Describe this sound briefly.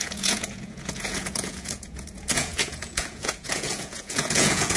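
Crinkling and rustling with many irregular clicks and knocks, as of things being handled close by, in a small room.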